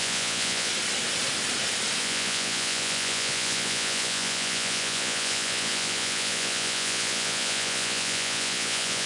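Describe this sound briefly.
A small waterfall splashing steadily down a rock face onto stones: an even, unbroken hiss of falling water, brightest in its upper range.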